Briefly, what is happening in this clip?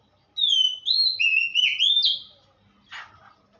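Oriental magpie-robin singing.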